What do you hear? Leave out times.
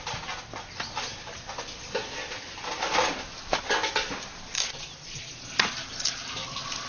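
Firewood being split into kindling on a wooden block: a run of sharp, irregular knocks, with sticks and charcoal clattering in a clay stove.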